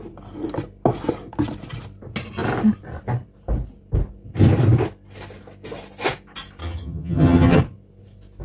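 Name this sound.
spoon and bowl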